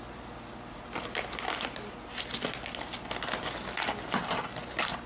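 Packaging of fishing jigs crinkling as it is handled and opened. There are a few sharp clicks near the end.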